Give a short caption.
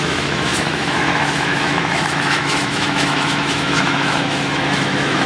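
Heavy equipment's engine running steadily in the background, a loud continuous hum with irregular mechanical clicking and clatter over it.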